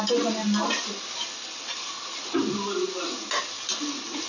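Masala frying with a sizzle in a pressure cooker as a metal slotted spoon stirs it, scraping the pot and knocking against its sides a few times, twice in quick succession about three and a half seconds in. It is the stage where the red chilli powder is fried into the onion-tomato masala before water goes in.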